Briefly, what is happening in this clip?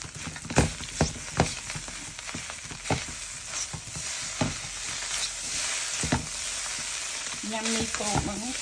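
Egg noodles and scrambled egg sizzling in a hot non-stick pan as they are stir-fried and tossed with chopsticks, a steady hiss broken by many sharp clicks of the chopsticks against the pan.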